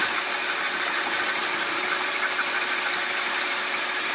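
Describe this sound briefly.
Electric drill boring a twist bit into the metal face of a Nissan VG33E crankshaft harmonic balancer: a steady motor whine under the grinding of the cut.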